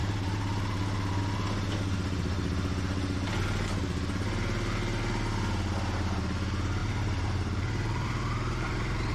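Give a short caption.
ATV (four-wheeler) engine running as it pulls out and rides over fresh snow.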